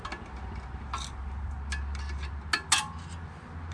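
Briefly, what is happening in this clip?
Flat-blade screwdriver prying and scraping at the spring clip on a front brake caliper: irregular sharp metallic clicks and clinks, a dozen or so, over a low rumble.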